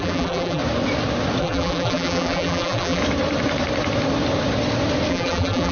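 Steady humming drone of honey bees around their nest in a tree hollow as the honeycomb is pulled out, with a brief run of rapid faint ticks about three seconds in.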